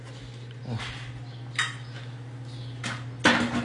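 Cutlery clinking against plates and dishes at a meal table: a few separate clinks, then a louder clatter near the end, over a steady low hum.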